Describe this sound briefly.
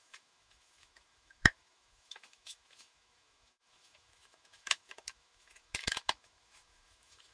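Plastic parts of a Drinkwell pet water fountain clicking and clattering as they are handled and fitted back together: a string of sharp knocks and clacks with rustling in between.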